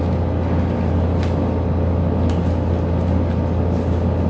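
A steady low hum, with a few faint crinkles of thin disposable plastic gloves being pulled onto the hands.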